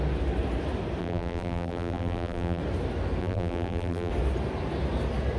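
Steady low rumble and dense background noise of a large exhibition hall, with no single sound standing out.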